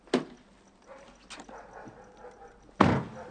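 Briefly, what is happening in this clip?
A car door clicks open and shuts with a heavy thump.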